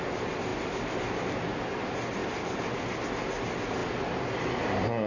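A pencil scratching faintly on paper as letters are written. A man's voice murmurs briefly near the end.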